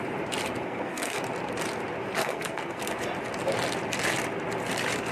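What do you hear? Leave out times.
Clear plastic packaging bag crinkling and rustling in short, irregular crackles as it is handled, over a steady faint hiss.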